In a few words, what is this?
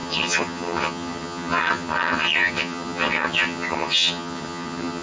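budgerigar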